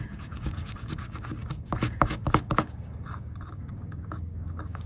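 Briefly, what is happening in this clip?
Paper stump rubbing back and forth over metal foil tape on a tag, smoothing it flat around an embossed die-cut pattern.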